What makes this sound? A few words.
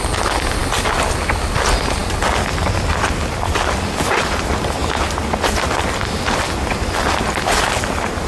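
footsteps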